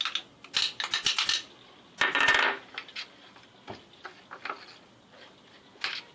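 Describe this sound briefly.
A spoon clicking and scraping against a glass dish while stirring chocolate ganache with crisp feuilletine and ground almonds.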